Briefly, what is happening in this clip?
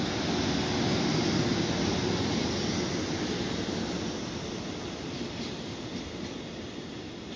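Container freight train passing at speed.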